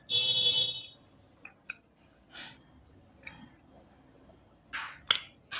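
Scattered clicks and scrapes of a motorcycle brake panel and its speedometer drive gear being handled and turned by hand. A brief high ringing tone sounds about half a second in.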